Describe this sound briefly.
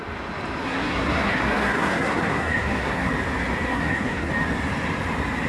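SBB Re 460 electric locomotive hauling intercity passenger coaches past at speed.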